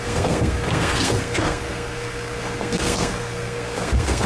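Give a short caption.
Kittens jumping and climbing about on a bed and an exercise bike: a string of irregular knocks, soft thumps and rattles.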